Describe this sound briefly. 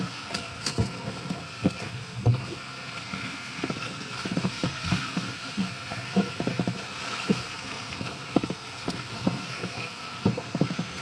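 Water rushing and splashing along the hull of a sailing yacht under way, with gusty wind noise, continuous and unsteady throughout.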